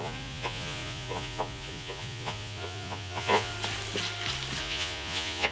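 Pork, kimchi and garlic chives sizzling in a frying pan while a spatula stirs and turns them, with scattered sharp taps and scrapes of the spatula against the pan.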